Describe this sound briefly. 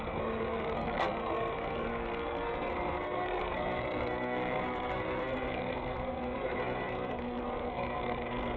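Peugeot 106 rally car engine heard from inside the cockpit at stage speed, revs climbing and falling as it is driven hard.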